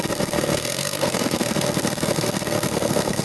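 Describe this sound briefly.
Bajaj Sunny scooter's two-stroke engine running on its stand, revved up and down again and again with the throttle.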